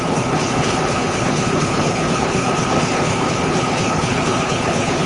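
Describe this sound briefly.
Steady, loud drone of a ship's engine-room machinery running, with a thin constant whine above it.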